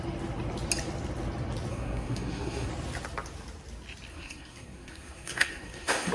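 Water trickling and dripping, steady for the first half and quieter after; a couple of sharp knocks near the end.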